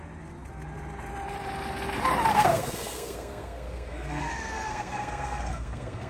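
Blackjack 42-inch 8S brushless RC catamaran speeding past close by: a high electric motor whine with a rush of water spray, its pitch dropping sharply as it goes by about two seconds in. The whine then holds steady and falls away again near the end as the boat runs off.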